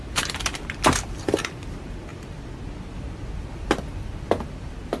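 Plate armour and horse tack clinking for about a second and a half, then three single steps about half a second apart, over a faint hiss.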